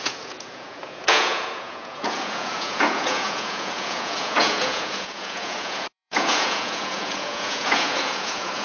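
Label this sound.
packaging machine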